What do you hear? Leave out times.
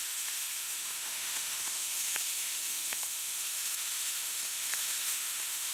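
Whole masala-coated red pomfret frying in hot gingelly (sesame) oil in a wide pan: a loud, steady sizzle with scattered crackles and pops.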